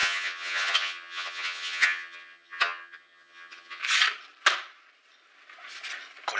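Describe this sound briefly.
Rustling and crinkling of objects being handled, in irregular bursts.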